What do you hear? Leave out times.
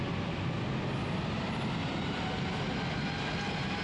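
Jet aircraft engines running loud and steady.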